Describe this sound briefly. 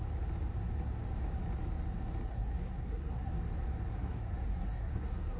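Piston engine and propeller of a single-engine light aircraft running steadily, heard from inside the cockpit as a loud, even drone.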